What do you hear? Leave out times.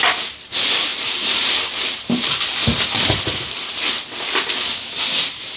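Hands rummaging among plastic action figures and their accessories: rustling with the rattling and clicking of small hard plastic pieces.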